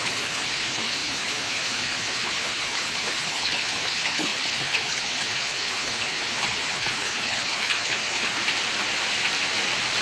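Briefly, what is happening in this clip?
Hailstorm: a steady, dense hiss of hailstones pelting the ground, with sharp clicks of single stones striking now and then.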